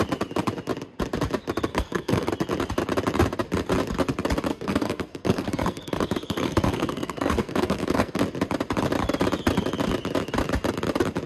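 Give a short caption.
Fireworks display: aerial shells and crackling effects going off in a dense, continuous barrage of bangs and crackles.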